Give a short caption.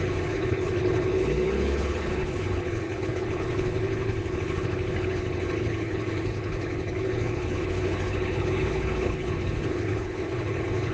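Boat engine running steadily under way, its pitch shifting up and down a few times.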